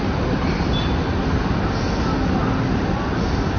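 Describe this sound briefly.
City street traffic with buses passing: a steady rumble of engines and tyres, with a few brief clicks.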